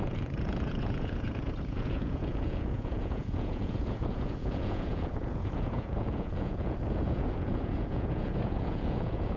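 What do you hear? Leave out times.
Steady wind rush over the microphone of a camera on a moving Honda ADV160 single-cylinder scooter, with the scooter's running and road noise beneath.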